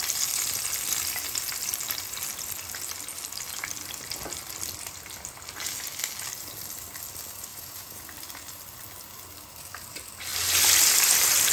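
Floured cod frying in a pan of hot oil: a steady sizzle with scattered small pops. The sizzle grows suddenly much louder near the end.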